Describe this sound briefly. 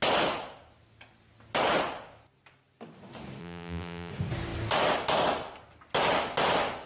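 Rock Island Armory Tac Ultra FS HC 1911-style pistol firing about ten shots, each echoing sharply off the walls of an indoor range.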